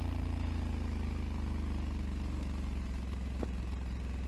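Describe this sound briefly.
Honda Africa Twin CRF1100L's 1084 cc parallel-twin engine running on its stock exhaust while riding. The engine note climbs steadily and drops back several times as the rider accelerates and changes gear.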